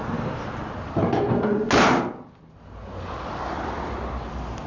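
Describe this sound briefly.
The hood of a 1950 Chrysler Crown Imperial being lowered and slammed shut: a brief pitched creak as it comes down.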